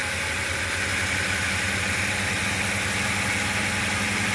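2008 Ford Expedition's 5.4-litre V8 idling steadily, just after starting. It runs only while the loose feed cable to the interior fuse box is held against the battery's positive terminal.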